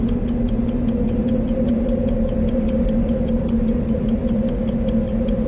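Steady clock-like ticking, about four ticks a second, over a sustained low drone: a ticking-clock motif in the film's background score.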